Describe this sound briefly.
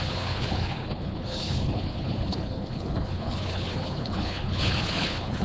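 Car engine running steadily, heard from inside the cabin, with a wash of water noise from the tyres as the car drives through floodwater covering the road.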